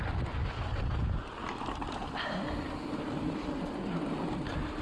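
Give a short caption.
Wind buffeting the microphone over the rumble of mountain bike tyres rolling on a dirt trail, with frequent sharp rattles and knocks from the bike over bumps.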